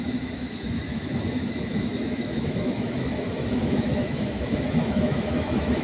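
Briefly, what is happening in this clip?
London Underground train pulling out of the platform.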